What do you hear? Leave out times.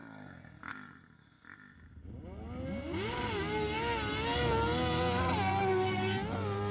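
Motorcycle engine revving.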